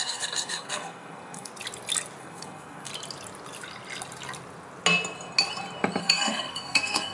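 Water poured from a glass jug into a ceramic bowl of sauce while a metal spoon stirs it, then the spoon clinking against the bowl several times, each clink ringing briefly, from about five seconds in.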